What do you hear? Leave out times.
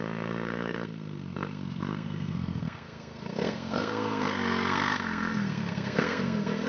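Off-road motorcycle engines revving up and dropping back again and again as the bikes climb and ride over dirt trails, the sound changing abruptly a few times between passes.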